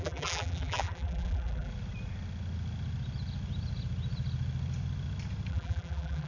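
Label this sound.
rifle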